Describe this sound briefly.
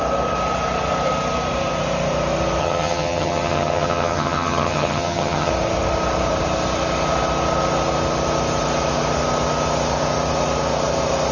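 A motor engine running steadily.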